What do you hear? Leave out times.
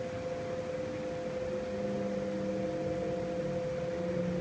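Kintetsu 5800 series electric train heard from inside the car: a steady hum.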